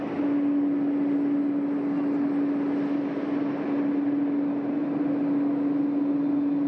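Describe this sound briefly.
McDonnell Douglas MD-11 trijet's jet engines running at taxi power as the airliner rolls past: steady jet noise with a steady low hum through it.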